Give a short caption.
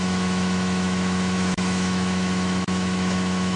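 Engine-driven oil-spill vacuum unit running steadily at one even pitch.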